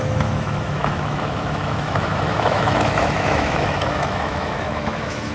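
Toyota Tacoma pickup driving slowly past on a gravel trail: the engine runs steadily while the tyres crunch over gravel. It is loudest as it passes about two and a half seconds in, then fades as it pulls away.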